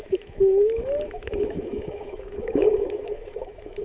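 A woman singing through her snorkel underwater, her voice muffled by the water. She holds a note and slides upward in pitch about a second in, with low thumps beneath.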